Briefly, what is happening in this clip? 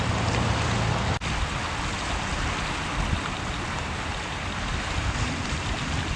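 Wind rushing on the microphone, with the low steady drone of a passing motor barge's engine underneath.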